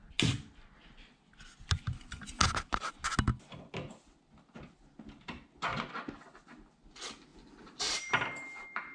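Aerosol dry lubricant with Teflon sprayed in short hisses through its straw onto a door hinge pin, the longest hiss near the end, with handling clicks and knocks on the can and the metal hinge.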